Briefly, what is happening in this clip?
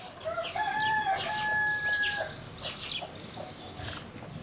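Roosters crowing.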